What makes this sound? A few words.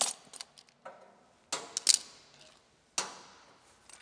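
impact driver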